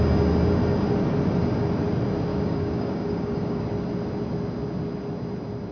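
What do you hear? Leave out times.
Airliner cabin drone: a steady engine and air hum with a held low tone.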